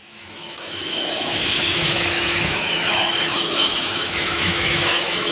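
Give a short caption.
Carpet extraction machine's vacuum sucking through a hand stair tool pressed onto stair carpet.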